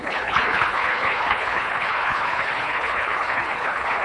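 Audience applauding, a dense steady clatter of many hands that swells in just after a brief knock at the start and keeps going.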